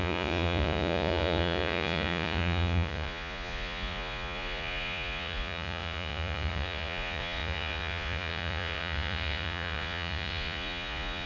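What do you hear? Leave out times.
Jet engines of an American Airlines DC-10-10 wide-body airliner (three General Electric CF6-6 turbofans) running at taxi power: a steady rumble with a high, even whine.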